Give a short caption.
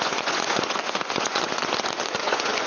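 Rain falling on a tent, a dense, steady patter of countless drops.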